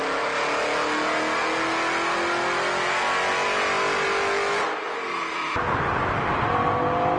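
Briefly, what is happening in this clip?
Crossplane V8 engines at full throttle, in several clips.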